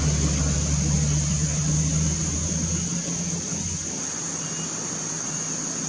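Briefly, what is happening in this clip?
Forest insects keep up a steady high-pitched drone.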